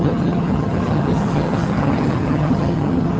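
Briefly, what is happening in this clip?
Düwag N8C-NF tram in motion, heard on board: a steady, loud rumble of wheels on rails and running gear.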